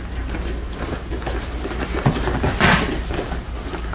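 Kickboxing sparring in gloves and shin guards: light footwork on the gym mat, with one sharp blow landing about two and a half seconds in and a fainter knock just before it.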